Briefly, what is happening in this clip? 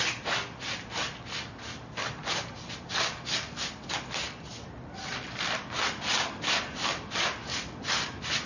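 Sheepskin UGG boots stomping quickly on loose magazine pages over concrete: the paper crinkles and crackles with each step, in a fast, steady run.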